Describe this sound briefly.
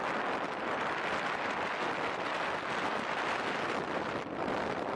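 Steady wind noise on the microphone from riding in a moving vehicle, with road and engine noise underneath.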